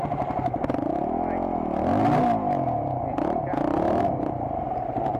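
Dirt bike engines running, with one revved up and back down in the middle while another's pitch moves the other way. There is some clatter a little later.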